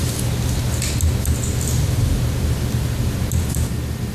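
Meeting-room tone: a steady low hum with a few faint, sharp clicks about a second in and a quick pair near the end.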